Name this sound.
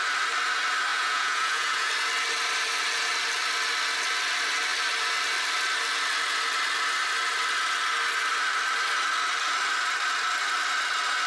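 leather splitter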